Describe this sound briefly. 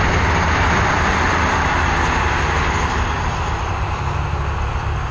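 A train passing on the railway line.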